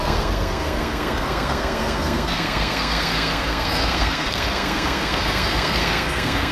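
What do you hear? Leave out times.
Heavy military trucks, M142 HIMARS rocket launchers with a Humvee, driving past, their diesel engines running with a steady deep rumble and tyre noise, shifting suddenly a few times.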